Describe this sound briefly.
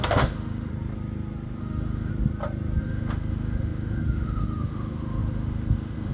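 A steady engine hum of an idling vehicle.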